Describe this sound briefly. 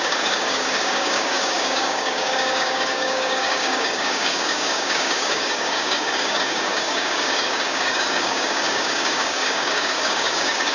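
Steady hissing rush of water spray from a pole-and-line tuna boat's sprinkler jets hitting the sea beside the hull, with a steady mechanical hum underneath.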